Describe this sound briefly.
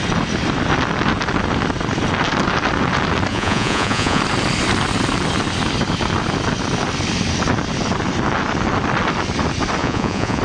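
Steady rush of wind and engine noise from a motorcycle ride at speed, heaviest in the low end and unbroken throughout.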